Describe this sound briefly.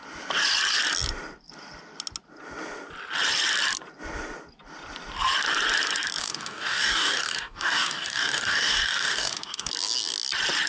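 Fishing reel being cranked in spurts to bring in a hooked carp that is fighting on the line.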